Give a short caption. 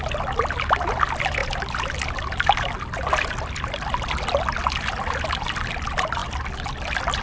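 Steady rush of running, splashing water, an even hiss thick with small splashes.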